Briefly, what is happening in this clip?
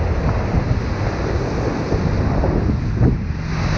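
Wind buffeting the microphone over the steady wash of ocean surf breaking on the beach.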